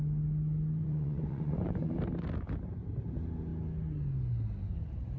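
BMW 328i's straight-six engine heard from inside the cabin, running at steady revs, then the pitch drops about four and a half seconds in as the revs fall for a gear change. A short rush of noise comes about two seconds in.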